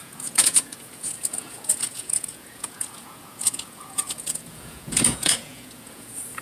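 Scattered light clicks and rustles of artificial plastic leaves being handled and pressed into place, with two sharper snips of scissors about four and a half seconds in.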